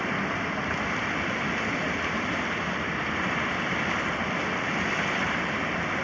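Steady rushing of a muddy river in flood, its water streaming over the riverside road and embankment; the sound cuts in abruptly just after the start.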